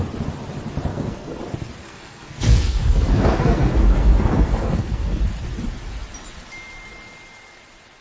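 Thunderstorm: steady rain, then a sudden loud thunderclap about two and a half seconds in that rolls on for a few seconds and fades away together with the rain.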